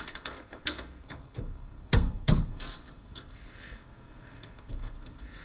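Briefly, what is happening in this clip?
Ratchet wrench clicking and metal tools knocking as the bolts on the back of a disc brake caliper are loosened.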